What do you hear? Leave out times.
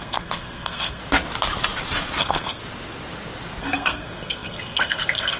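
Small objects being handled.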